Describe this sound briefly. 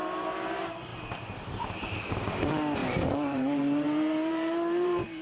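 Lancia Stratos HF rally car's Ferrari Dino V6 accelerating hard past at full throttle, its pitch climbing through repeated gear pulls.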